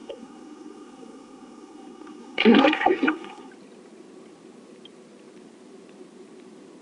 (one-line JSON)
{"title": "Kanaleneiland, Utrecht, The Netherlands - hydro + brug", "date": "2014-04-02 11:11:00", "description": "hydrophones + stereo mic", "latitude": "52.09", "longitude": "5.10", "altitude": "3", "timezone": "Europe/Amsterdam"}